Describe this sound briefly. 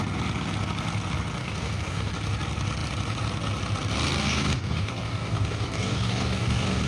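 Monster truck engine running and revving in a deep, steady drone that swells and eases.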